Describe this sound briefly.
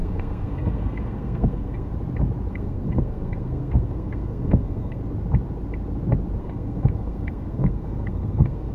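Inside a car.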